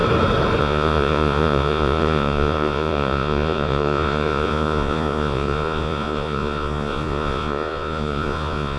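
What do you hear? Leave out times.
A vehicle driving on a rain-wet road.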